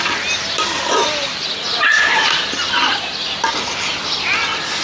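Birds calling, many short chirps that rise and fall in pitch, with a few sharp clicks in between.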